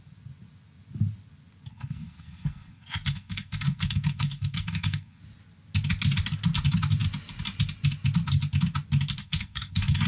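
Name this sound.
keyboard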